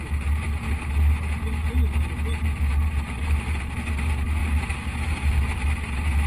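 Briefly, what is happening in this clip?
Motorcycle on the move.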